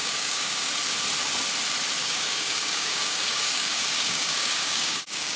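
Stir-fry vegetables (cabbage, onions, peppers) sizzling in a frying pan over a Primus Firehole 100 propane camp stove: a steady hiss that breaks off for a moment about five seconds in.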